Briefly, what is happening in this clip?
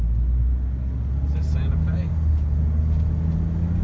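Car engine and road noise heard from inside the cabin as the car pulls away and drives on.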